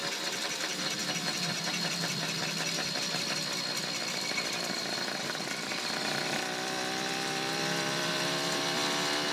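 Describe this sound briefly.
Small motorised-bicycle engine running while the bike is ridden.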